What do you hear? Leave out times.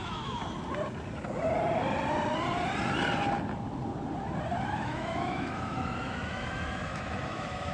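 Motors of radio-controlled on-road cars whining as they race, the pitch rising and falling over and over as the cars speed up and slow down.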